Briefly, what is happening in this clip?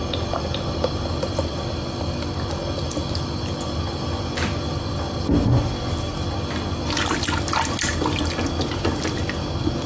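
Cooking oil poured from a bottle onto sliced onions in a metal pressure cooker.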